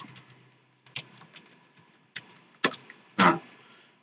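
Computer keyboard keys being typed: a few scattered, faint keystrokes, with two louder clicks near the end.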